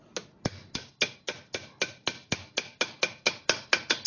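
Hammer tapping a steel pipe used as a driver over an electric motor's rotor shaft, seating a ball bearing on the shaft: a quick, even run of about four metallic strikes a second, each with a short ring.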